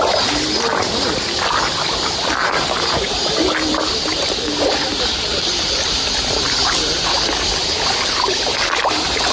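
Shallow mountain stream running and trickling over stones, with scattered small splashes and sloshes from feet wading through the water.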